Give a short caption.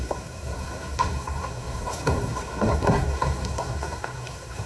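Wooden spatula stirring and tossing rice noodles (pansit bihon) in a large aluminium pot, with irregular scrapes and knocks against the pot, over the bubbling of the hot cooking liquid.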